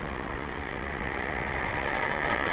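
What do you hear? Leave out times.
Motor vehicles passing on the road.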